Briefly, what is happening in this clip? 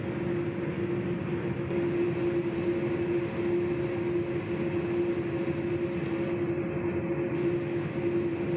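Steady cabin noise inside a Boeing 787-8 Dreamliner as it taxis: a constant hum with a steady droning tone running through it.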